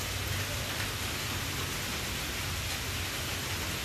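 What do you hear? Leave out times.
Steady hissing noise.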